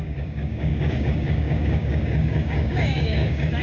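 Rally car engine idling with a steady, deep rumble.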